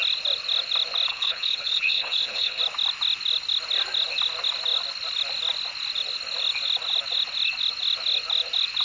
江山樂活, 埔里鎮桃米里 - Frogs chirping and Insects called
Frogs chirping, Insects called, Bird sounds, Dogs barking
Zoom H2n MS+XY